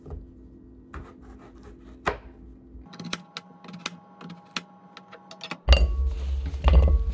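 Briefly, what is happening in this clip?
Chef's knife cutting potatoes into wedges: sparse, separate knocks as the blade comes through onto a plastic cutting board.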